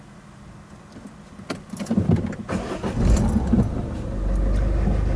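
A vehicle engine being started: a few clicks and rattles, then irregular surges as it cranks and catches, settling from about four seconds in into a steady idle.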